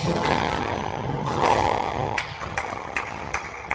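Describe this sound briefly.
Squash rally: the ball cracks sharply again and again off rackets and the walls, with heavy footfalls and sneakers squeaking on the wooden court floor.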